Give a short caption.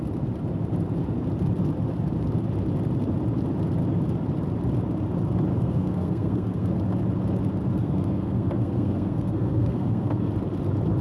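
Steady low rumble of a car driving on a wet motorway, heard inside the cabin: tyre and road noise with the engine running.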